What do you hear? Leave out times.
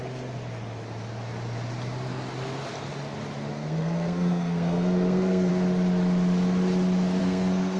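A longboat's outboard motor running through river rapids, over a rush of churning water and wind on the microphone.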